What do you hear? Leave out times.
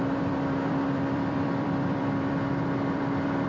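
Honda Civic Si's four-cylinder engine and road noise heard from inside the cabin, cruising at a steady speed with an even drone that holds one pitch throughout.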